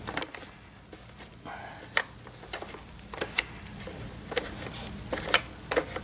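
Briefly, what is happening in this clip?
Fingers picking tangled hair out of an ILIFE A4 robot vacuum's bristle roller brush: irregular small clicks and scratches on the plastic brush housing, over a faint steady low hum.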